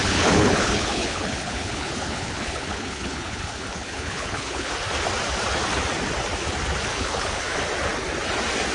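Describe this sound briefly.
Gentle sea waves breaking and washing up on a beach, rising and falling in surges.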